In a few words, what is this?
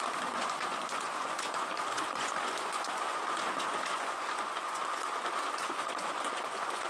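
thunderstorm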